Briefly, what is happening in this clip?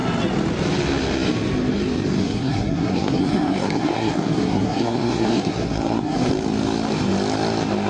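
Speedway motorcycles' 500 cc single-cylinder methanol engines racing around the track in practice, loud and continuous, their pitch rising and falling over and over as the riders accelerate and shut off for the bends.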